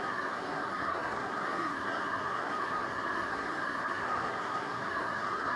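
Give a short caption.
Aerocruiser SA-1100 hovercraft's engine and fans running steadily at cruise, holding a constant pitch.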